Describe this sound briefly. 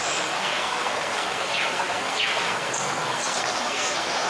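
Steady rushing like running water, with birds chirping now and then throughout.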